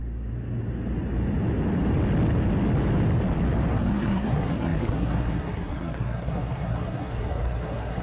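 Space Shuttle rocket engines at liftoff and ascent: a loud, continuous rumble from the solid rocket boosters and main engines, swelling over the first two seconds and then holding steady.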